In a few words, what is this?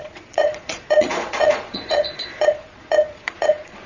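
patient monitor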